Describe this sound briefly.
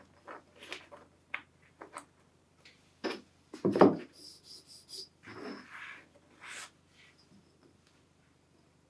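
Hand-working small pocket-knife parts on a wooden workbench: irregular scraping and rubbing strokes of a small metal tool against metal and wood, with a few light metallic clinks.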